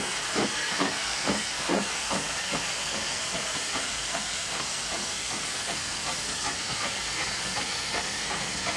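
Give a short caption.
A1X Terrier 0-6-0 steam tank engine hissing steadily with escaping steam.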